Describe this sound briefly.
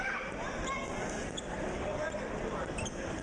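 Crowd voices and shouting in a gymnasium during a wrestling match.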